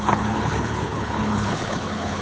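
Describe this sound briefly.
Land Rover Discovery's engine running low and steady as the vehicle crawls slowly over a rough dirt track.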